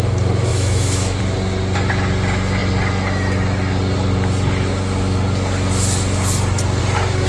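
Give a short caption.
A steady low mechanical hum, pitched and even throughout, with a few faint clicks.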